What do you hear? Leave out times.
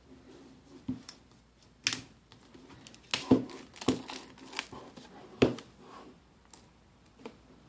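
Clear plastic shrink wrap being cut and peeled off a cardboard box by hand: irregular crinkling with scattered sharp crackles.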